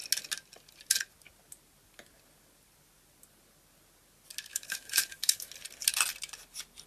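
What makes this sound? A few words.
toy car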